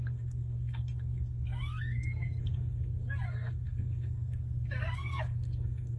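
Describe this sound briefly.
A dog's high-pitched whimpers.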